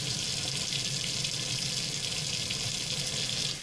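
Water running from a kitchen faucet and splashing onto a glass 3D-printer build plate held under the stream. The splashing drops off suddenly just before the end.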